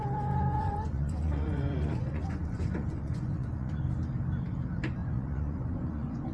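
Backyard hen calling: one drawn-out, even-pitched note lasting over a second, then a shorter call falling in pitch about one and a half seconds in. A steady low hum and scattered light clicks run underneath.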